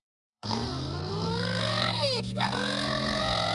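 A cat yowling: one long, loud, unbroken cry whose pitch wavers down and back up, starting just after a brief silence.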